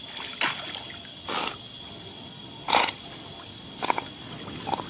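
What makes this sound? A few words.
water splash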